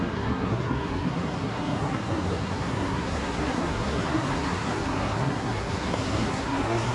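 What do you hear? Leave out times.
Small mountain creek rushing and cascading over rocks close by, a steady rush of water.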